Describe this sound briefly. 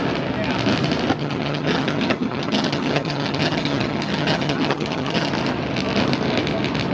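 Drag-race car engines revving hard and running.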